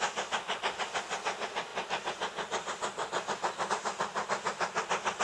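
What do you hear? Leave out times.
BR Standard Class 4MT 2-6-4 tank locomotive No. 80072 working a train.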